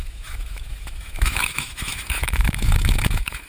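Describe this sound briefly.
Wind buffeting the microphone and the low rumble of a mountain bike rolling over a rutted dirt road.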